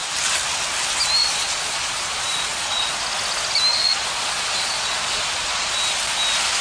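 Nature ambience: a steady rain-like hiss with a few short, high bird chirps, fading in at the start and out at the end.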